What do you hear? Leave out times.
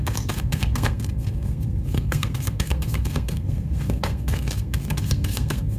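A deck of oracle cards being shuffled by hand: a dense, irregular run of quick card clicks and slaps.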